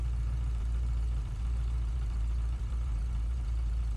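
LS V8 engine, fed by a Jackpot throttle-body fuel injection system, idling steadily at about 850 rpm while it warms up after its first start.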